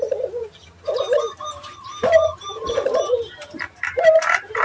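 Nias hill myna calls: a string of short, low calls roughly once a second, with a thin high whistle held over them through the middle. This is the jalak nias call used to make other Nias hill mynas answer.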